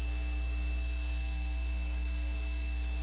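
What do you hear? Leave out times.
Steady electrical mains hum with a faint thin high whine above it and nothing else, unchanging throughout.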